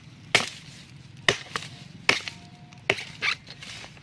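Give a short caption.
Small hand-forged axe chopping through coconut palm frond stalks.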